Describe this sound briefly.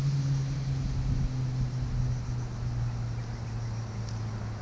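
A steady low engine hum that slowly falls in pitch, over a low rumble.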